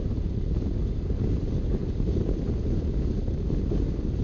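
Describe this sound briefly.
Loud, steady wind buffeting a GoPro's microphone while it travels at road speed on a moving vehicle.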